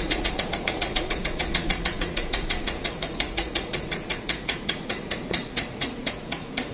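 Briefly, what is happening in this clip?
Shimano Deore rear hub freewheeling as the wheel coasts down: the freehub pawls ratchet, starting as a fast, continuous buzz.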